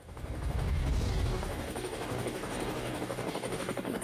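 Helicopter rotor chopping steadily, with a deep rumble that swells up about a second in and then holds.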